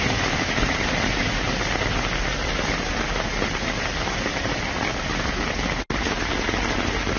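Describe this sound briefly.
Heavy rain falling on flooded, hail-strewn streets, a steady hiss.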